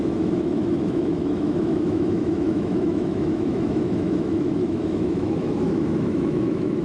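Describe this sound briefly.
Steady engine and air noise inside a jet airliner's cabin during the climb after takeoff: an even, unbroken drone with no change in level.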